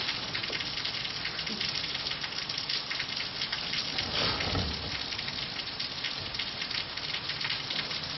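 Marker pen writing and underlining on a whiteboard, faint strokes over a steady crackling hiss of recording noise. A brief low sound comes about four seconds in.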